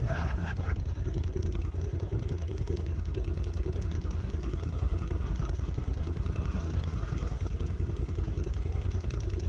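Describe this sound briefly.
Side-by-side UTV engine revving hard on a steep dirt hill climb.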